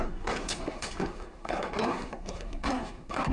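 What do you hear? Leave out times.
Small toiletry items handled and set down on a bathroom sink counter.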